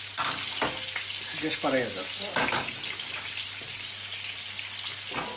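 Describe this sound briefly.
Fish pieces sizzling steadily in hot oil in a frying pan.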